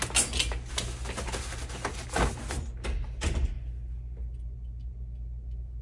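Quick clattering and rustling for about four seconds, then it stops: clothes hangers knocking and sliding on a metal clothes rack as garments are pulled off and stuffed away. A steady low hum runs underneath.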